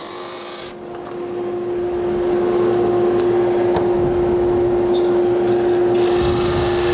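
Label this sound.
sander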